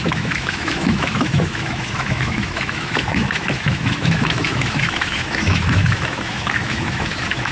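Water splashing and lapping around a pedal-powered water bike as it is pedalled, with scattered small knocks and low rumbling bursts.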